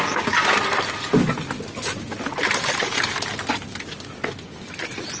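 Goats jostling and eating from metal feed pans: rustling, clicks and knocks, with soft bird calls mixed in.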